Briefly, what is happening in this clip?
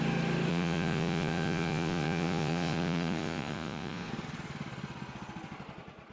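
Woodland Mills HM130 Max bandsaw sawmill's gas engine running steadily while the blade is pushed through a small log.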